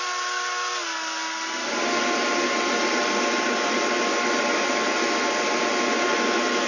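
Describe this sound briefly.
A high-speed cutter motor on a rose engine lathe switches on abruptly and spins up to a steady whine.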